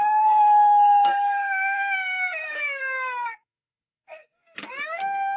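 Two long, high howling calls from an animal. The first holds steady and then steps down in pitch; after a short break the second slides up, holds, and drops in pitch near the end.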